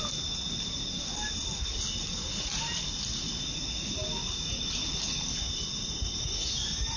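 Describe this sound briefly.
Forest insects droning steadily at a high pitch, with a few faint chirps and small clicks.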